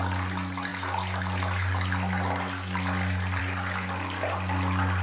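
Cubed aubergine (eggplant) frying in hot olive oil in a small pan: a steady, dense sizzle and bubbling. A steady low hum runs underneath.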